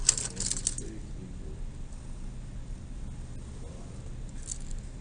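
Pens and other small plastic desk items clicking and clattering as they are handled in the first second, then a steady low electrical hum with one faint click near the end.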